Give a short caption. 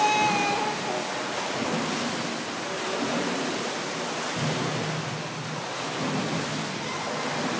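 Indoor swimming pool sound: a steady wash of water noise from a child swimming freestyle and splashing down the lane.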